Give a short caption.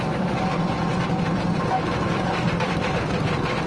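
Coconut-husk shredder driven by a small stationary engine, running steadily under load as it grinds coconut husk into coir fibre, a constant engine drone with the rotor whirring.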